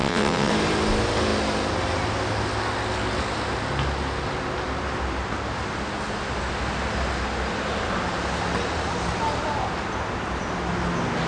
Traffic Sound, Next to the tracks
Zoom H4n +Rode NT4
Banqiao District, New Taipei City, Taiwan